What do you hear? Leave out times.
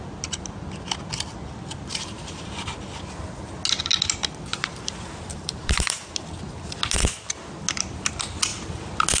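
Piston ring compressor being fitted over a piston and tightened with its key: short runs of quick metallic clicks, with a few sharper single knocks of metal parts.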